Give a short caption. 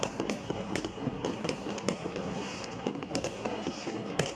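Many fireworks going off at once: a dense, continuous din of overlapping bangs and crackling.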